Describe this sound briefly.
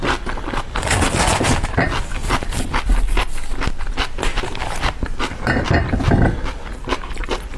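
Close-miked eating of spicy fire noodles: a mouth slurping and chewing the noodles, with a dense run of small wet clicks and smacks.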